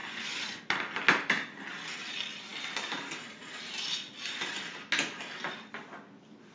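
Floor hockey sticks clattering and scraping on a tile floor, with a few sharp clacks.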